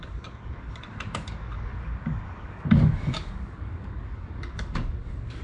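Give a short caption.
Irregular light metallic clicks and clinks of hand tools working the pivoting side-handle clamp of an electric jackhammer.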